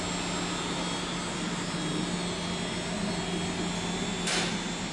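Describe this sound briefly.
Weiler Omni V220 meat grinder's electric grind motor and auger gearmotor running at their fastest speeds under variable-frequency-drive control.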